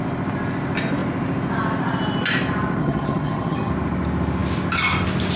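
Steel spoon clinking against a small steel cup as cooking oil is spooned into a steel pan: three clinks, the loudest about two seconds in, over a steady hum.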